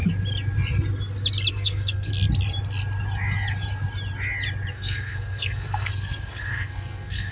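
Small birds chirping and calling in quick, scattered notes over a low, steady hum.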